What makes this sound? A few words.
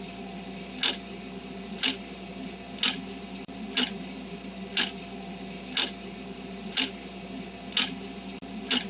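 clock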